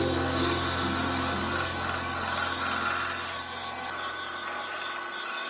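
Band saw cutting along a curve through a thick board, the blade rasping through the wood over the steady hum of its motor. The low hum fades out about five and a half seconds in.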